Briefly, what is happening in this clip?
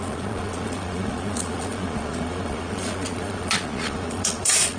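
Light clicks and taps of a boxed makeup palette and its packaging being handled, about seven sharp ones spread through, over a steady low hum.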